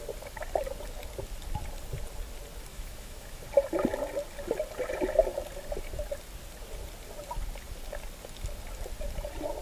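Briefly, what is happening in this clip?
Muffled underwater ambience picked up by a submerged camera.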